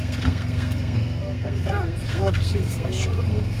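Semi truck's diesel engine idling: a steady low drone heard inside the cab, with quiet talk from about two seconds in.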